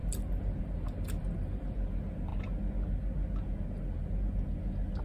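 A steady low background hum with a few faint clicks, and no speech.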